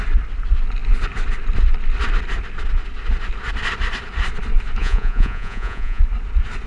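2013 Trek Rumblefish Pro full-suspension mountain bike ridden fast over dirt singletrack: tyre roar and irregular rattling and clatter of the bike over bumps, under heavy wind buffeting on the microphone.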